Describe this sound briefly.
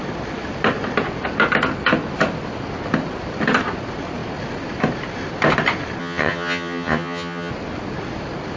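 Small screwdrivers clicking and tapping against screws and the plastic bottom case of a laptop as it is taken apart. The clicks come irregularly.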